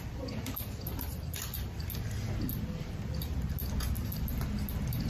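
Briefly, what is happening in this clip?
Close-up eating sounds: chewing and the soft squish of rice and curry mixed by hand.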